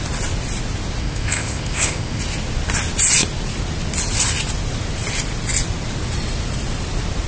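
Soft, short swishes of Magic: The Gathering trading cards sliding over one another as a hand-held stack is thumbed through card by card, the loudest a little over three seconds in.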